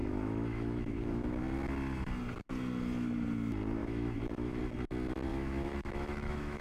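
Dual-sport motorcycle engine running under way, its revs rising and falling with the throttle. The sound cuts out for an instant twice.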